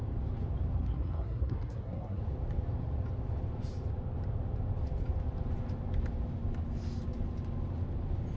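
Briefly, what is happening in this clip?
Onboard running sound of a 2018 Mitsubishi Fuso Aerostar city bus (2PG-MP38FK) under way: a steady low engine and road rumble.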